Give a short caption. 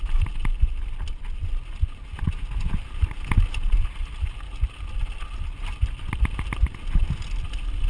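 Giant Reign full-suspension mountain bike descending a dry, rocky dirt trail: tyres running over dirt and stones and the bike rattling and clattering over bumps, with a steady low rumble of wind on the microphone.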